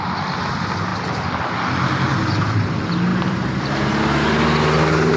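Diesel engine of a short local passenger train pulling away from a station, a steady low engine note over general rumble that grows louder over the last few seconds as the train draws nearer.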